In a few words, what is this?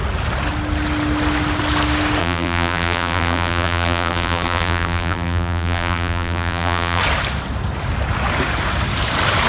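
waves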